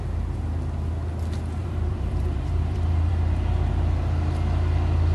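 A low, steady engine hum, growing a little louder in the second half.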